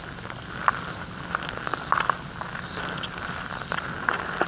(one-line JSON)
{"title": "Cattle Point Tidal Pool Lekwungen Territory, Victoria, BC, Canada - ReciprocalListening-BarnaclePool", "date": "2020-07-16 09:15:00", "description": "Lekwungen lands and waters, the Salish Sea.\nListening for hidden sounds\nIntimate sounds\nOld sounds\nInside my body\nInside layers of rock\nAncestors\nUnder the water\nWater licking rock as the tide ebbs, low tide, no wind\nBarnacle casings.\nUnder the surface, though, life.\nRhythm of scurrying, eating, crunching.\nThe way language forms from these sounds\nGuttural gurgling wet unfolding.\nResonating from deeper in the chest.\nFrom below the feet\nFrom being encased in these rocks.\nChanging how I think of my speech.\nListening from the perspective of a barnacle.\nResponse to \"Reciprocal Listening\" score for NAISA WorldListeningDay2020\nRecorded with hydrophone pair.", "latitude": "48.44", "longitude": "-123.29", "altitude": "4", "timezone": "America/Vancouver"}